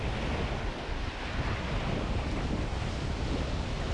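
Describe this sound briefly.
Strong wind blowing across the microphone: a steady rushing noise with a heavy low rumble.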